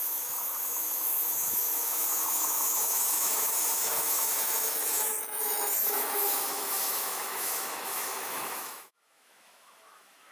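Vande Bharat Express electric train set approaching along the track, a steady rushing of wheels on rail with a lot of high-pitched hiss, growing louder. It cuts off suddenly near the end, leaving only a quiet background.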